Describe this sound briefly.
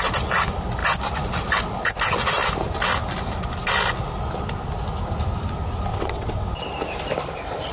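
Bats hidden inside a hollow wooden wall, squeaking shrilly and scrabbling and fluttering against the boards. A few scattered knocks come first.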